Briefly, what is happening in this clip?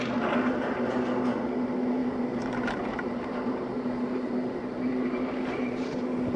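T-bar ski lift running, heard while riding it: a steady hum from the moving haul rope and hanger over a rushing noise, with a few light clicks.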